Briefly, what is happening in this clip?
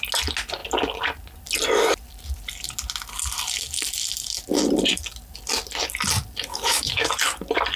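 Close-miked eating sounds.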